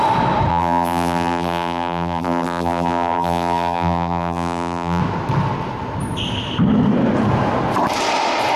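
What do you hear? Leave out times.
Racquetball doubles rally: the rubber ball struck by racquets and rebounding off the court walls and floor, a string of sharp thuds that echo in the enclosed court, with a few short sneaker squeaks.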